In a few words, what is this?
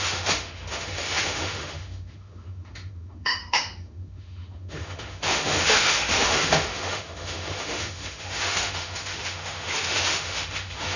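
paper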